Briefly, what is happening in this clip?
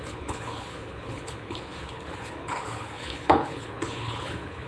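Hands mashing and kneading spiced boiled-potato filling in a stainless-steel bowl, with a few short knocks of hand on steel.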